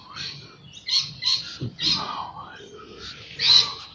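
Birds chirping and calling in short, sharp, repeated calls, the loudest coming near the end.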